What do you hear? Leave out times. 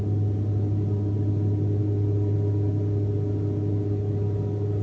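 Inside the cabin of a Bombardier Dash 8-Q400 climbing out after takeoff, its Pratt & Whitney PW150A turboprops and six-bladed propellers drone steadily. It is a deep, even hum with fainter higher steady tones above it.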